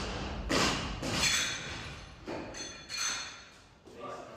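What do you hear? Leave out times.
Loaded barbell with rubber bumper plates set down and dropped on rubber gym flooring during repeated lifts.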